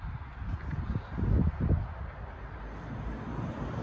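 Low outdoor background rumble with wind on the microphone, and a few soft thumps between one and two seconds in.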